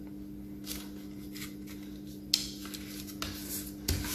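A sheet of paper being folded and creased by hand: a few soft, brief rustles and scrapes as the fingers press and smooth the fold, the loudest about four seconds in. A steady low hum runs underneath.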